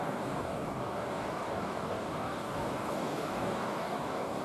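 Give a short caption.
Steady, even rush of sea surf and wind, with no single wave standing out.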